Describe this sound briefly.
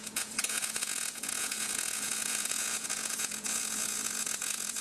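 A steady electrical hum.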